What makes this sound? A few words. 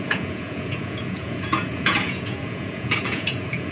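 dishes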